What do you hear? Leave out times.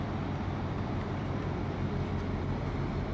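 Steady low mechanical rumble with a fast, even beat in the low end and a haze of noise above it.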